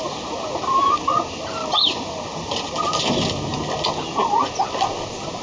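Mixed farmyard bird calls: chickens clucking, with short chirps and calls from other birds and a few clicks scattered throughout.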